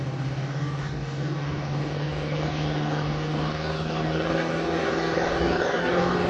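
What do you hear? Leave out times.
Engine of a heavily loaded old truck running under load while its wheels work through deep mud.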